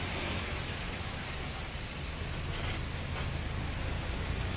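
Steady low rumble of motor traffic: engine and road noise.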